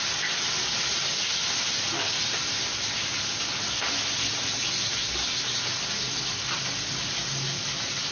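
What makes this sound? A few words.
frying fish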